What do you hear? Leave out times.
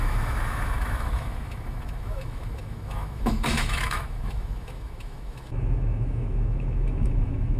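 Car road and engine noise heard from inside the cabin through a dashcam.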